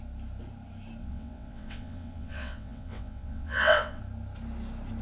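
A sharp, short gasp about three and a half seconds in, with a fainter breath a second before it, over a low steady drone.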